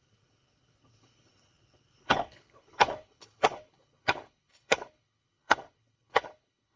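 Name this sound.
wood striking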